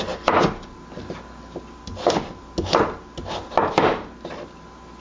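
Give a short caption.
Kitchen knife chopping peeled cushaw squash into cubes on a wooden cutting board.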